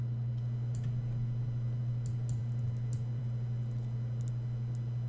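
Steady low hum with a few faint, sharp computer mouse clicks, about four, scattered through it.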